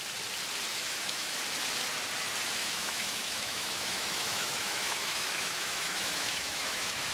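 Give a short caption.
Heavy rain pouring down on paving and a lawn, a loud steady hiss.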